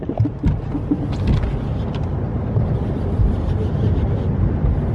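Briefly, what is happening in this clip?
Sharp knocks and clatter of gear on a bass boat's deck as a landing net is grabbed for a hooked fish.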